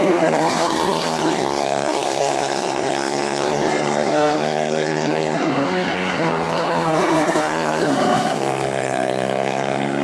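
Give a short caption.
Several racing kart engines on a dirt track, their pitch rising and falling as the karts accelerate and lift off through the corners.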